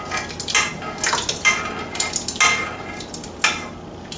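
Metal spoon scraping and knocking against the inside of a metal saucepan, a handful of irregular clinks and scrapes, as thick pepper sauce is scraped out of the pan.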